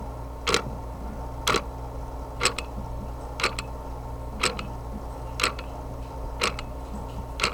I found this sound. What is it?
Sound effects > Objects / House appliances
CLOCKTick-Blue Snowball Microphone, MCU Wall Nicholas Judy TDC
A wall clock ticking.
clock, wall, Blue-Snowball, tick, Blue-brand